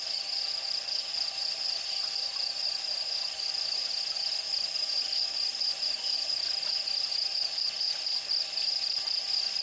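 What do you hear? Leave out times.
Steady chorus of night insects: a high-pitched trill pulsing rapidly without pause, with fainter, lower steady tones beneath it.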